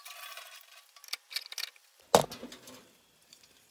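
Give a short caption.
Wooden chopsticks moving plastic-wrapped chicken breast rolls about in a pot of hot water.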